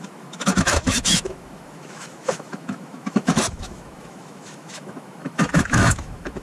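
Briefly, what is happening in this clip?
Cordless power driver running in about six short bursts, spinning out the 10 mm bolts that hold a car's plastic under-engine splash pan.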